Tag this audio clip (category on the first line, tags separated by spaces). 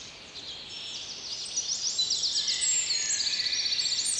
Soundscapes > Nature
birdsong field-recording forest background peaceful natural ambience soundscape nature rural calm birds European-forest outdoor Poland ambient atmosphere environmental wild